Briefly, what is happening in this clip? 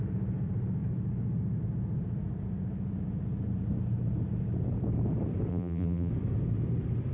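A fishing boat's engine running steadily with a low, even drone, heard on board.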